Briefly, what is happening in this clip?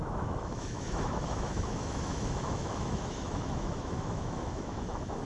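Steady wind buffeting the microphone, with the rush of surf breaking on the beach underneath.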